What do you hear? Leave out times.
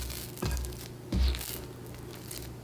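Wet, sticky high-hydration sourdough dough being kneaded by hand in a mixing bowl.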